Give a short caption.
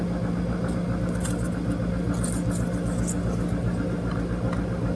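A few faint light clicks and rustles of carbon-fibre propellers being handled and pressed onto a DJI Mavic 2 drone's motor mount, over a steady low hum.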